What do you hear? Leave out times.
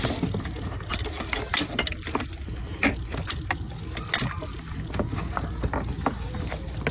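Steel tongue-and-groove pliers clicking, clacking and scraping against a BMW intake/exhaust camshaft (VANOS) solenoid as it is gripped and worked out of the engine.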